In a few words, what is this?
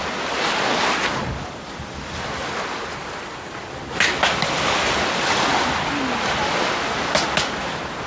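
wind and surf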